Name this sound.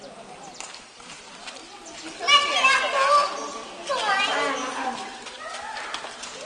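children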